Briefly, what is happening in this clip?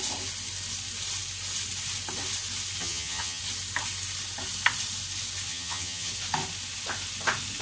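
Corned beef frying in a pan with a steady high sizzle, stirred and scraped with a wooden spatula.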